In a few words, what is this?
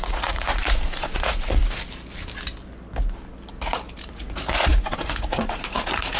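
plastic wrap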